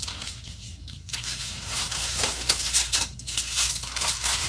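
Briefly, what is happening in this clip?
Irregular crinkling and rustling of a rolled diamond-painting canvas with its plastic cover film and paper sheet as it is handled and rolled backwards to flatten it, over a steady low hum.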